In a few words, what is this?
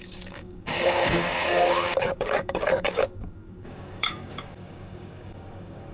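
blender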